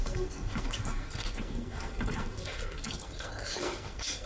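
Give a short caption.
A hand mixing rice with curry gravy in a steel plate: wet squishing, a few longer wet stretches, and many small sharp clicks of fingers and food against the metal.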